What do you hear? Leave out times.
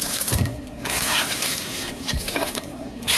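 Plastic packaging crinkling and rustling as a rolled diamond painting kit in a clear plastic sleeve is slid out of a bubble mailer and handled.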